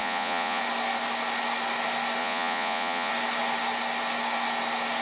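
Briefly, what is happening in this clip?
Braun Type 4436 600 W twin-motor bonnet hair dryer running steadily, both fan motors blowing air into its fabric hood: a constant rush of air over a steady low motor hum.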